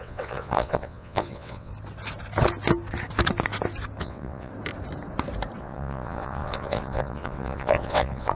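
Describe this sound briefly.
Irregular metallic clicks and scrapes of a T27 Torx bit and driver working the screw that holds the stop-switch wire terminal on an Echo backpack blower's engine housing.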